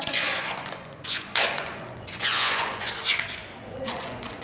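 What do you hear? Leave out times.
Handling noise from hands working wires and small DC motors on a wooden board.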